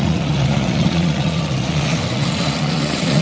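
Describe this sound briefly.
Several compact-car engines revving up and down at once in a demolition derby, with sheet-metal crashes as the cars ram each other, several times over.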